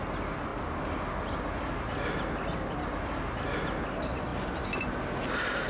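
Steady outdoor background noise: an even hiss with a low rumble underneath, and a faint brief call about five seconds in.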